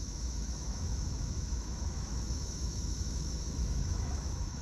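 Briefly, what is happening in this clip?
A chorus of periodical cicadas, a steady high-pitched drone, under the low rumble of a car driving along a road.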